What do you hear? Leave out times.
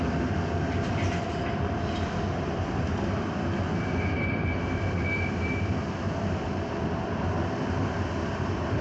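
Amsterdam tram running.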